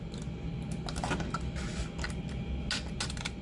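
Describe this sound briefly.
Irregular sharp clicks and snaps as fingers handle a hard PLA 3D print and pick thin leftover support strands off it, heard over a steady low hum.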